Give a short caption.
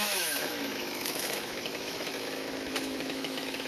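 Chainsaw cutting wood up in a tree, its engine running throughout and revving up and falling back several times.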